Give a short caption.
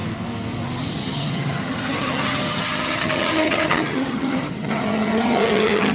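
Several standard-class autocross cars racing on a dirt track, engines revving up and down as they accelerate and lift off.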